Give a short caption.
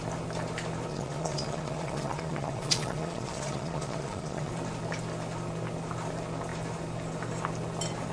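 Coconut fish curry bubbling at a full boil in a clay chatti, with a steady low hum beneath it and a few faint ticks as fish pieces are slipped in.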